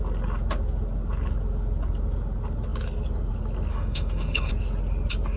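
A person drinking sparkling water from an aluminium can: sips and swallows with a scattering of small clicks, mostly in the second half, over a steady low hum.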